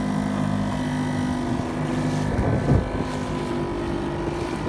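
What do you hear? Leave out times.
Small motorboat's engine running steadily under wind on the microphone.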